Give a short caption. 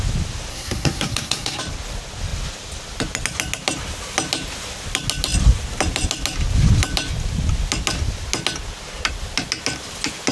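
Hand chisel chopping and paring out the waste of a wood joint: quick runs of sharp taps and cracks as the blade bites into the wood and chips break away, with heavier thuds in the first part.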